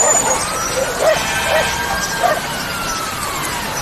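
A faint distant siren: one slow wail that rises and then falls, with a few soft short sounds beneath it.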